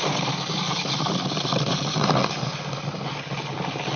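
Walabot DIY 2 radar wall scanner's slippery plastic back strips rubbing over textured drywall as the unit is slid in circles to calibrate. A continuous scraping hiss that swells a little about two seconds in.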